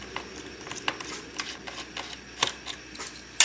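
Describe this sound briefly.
Small screwdriver turning out a screw from the plastic underside of an Asus Chromebox: scattered light clicks and scrapes of the metal tip against the screw and case.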